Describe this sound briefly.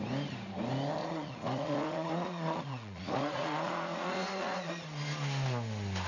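Lada 2101 rally car's engine revving hard through a tight section.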